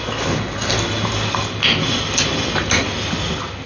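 Close-up eating sounds: soft chewing of food wrapped in dried seaweed, with a few sharp crunches in the second half, over a steady faint hiss.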